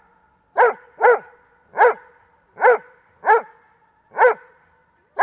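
Doberman pinscher barking: about eight single, sharp barks spaced half a second to a second apart, each followed by a short ringing echo.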